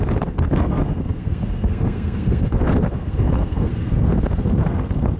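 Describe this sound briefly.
Motorcycle engine running at road speed under heavy wind noise on the microphone. The engine's pitch drifts up and down.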